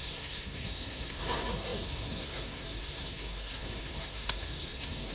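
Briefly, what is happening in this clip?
A steady hiss.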